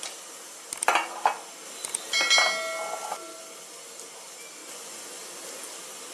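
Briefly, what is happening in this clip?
Metal idli plates and a spoon clinking and clanking as thick batter is spooned into the moulds and the plates are handled.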